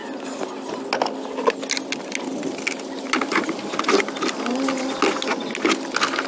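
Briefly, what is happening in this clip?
Metal hand tools clinking and knocking as they are packed into a fabric tool bag, in many scattered light knocks.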